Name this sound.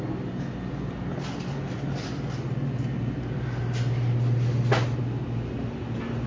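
refrigeration fan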